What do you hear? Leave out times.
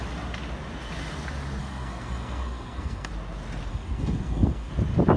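Steady low rumble with a few sharp cracks.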